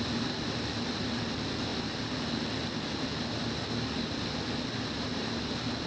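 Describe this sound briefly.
Van's RV-10 single-engine propeller plane in level flight: a steady drone of engine and propeller mixed with rushing airflow, unchanging throughout, with a thin steady high whine above it.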